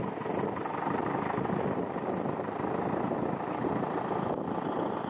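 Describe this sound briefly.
Aircraft tow tractor's engine running at idle while hitched to a parked jet.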